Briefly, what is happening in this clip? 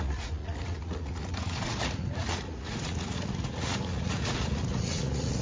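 Unboxing noises: scattered clicks and scrapes of cardboard box flaps being opened, and plastic wrapping rustling as a 15-inch speaker is pulled out of its box, over a steady low rumble.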